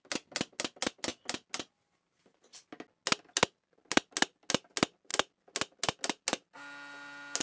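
Pneumatic brad nailer firing nails into pine pallet boards in quick runs of about four shots a second, with a short pause between runs. About six and a half seconds in, a steady hum starts under the shots.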